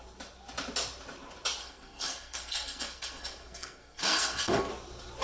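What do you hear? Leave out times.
Scattered sharp clicks and knocks from Nerf blasters firing and foam darts striking around the room, about a dozen at irregular intervals.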